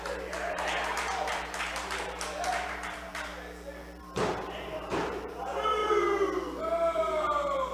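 Wrestling pin count: the referee's hand slaps the ring mat twice, about four and a half and five and a half seconds in, with more thuds on the ring near the end. Crowd voices shout in a large hall between the slaps.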